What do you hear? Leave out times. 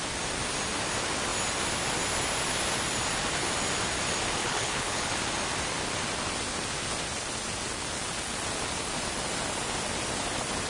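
Turbomeca Astazou 3N2 gas turbine running on a test bench: a loud, steady rushing roar with a thin high-pitched turbine whine.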